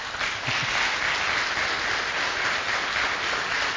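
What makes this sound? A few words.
applause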